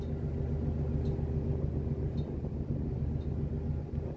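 Steady low drone of a river ship's engine, with a faint tick about once a second.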